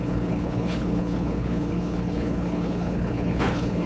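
Metal spatula spreading soft cream cheese frosting over a cake in its pan, with faint scrapes, the clearest about one second and three and a half seconds in, over a steady low electrical hum.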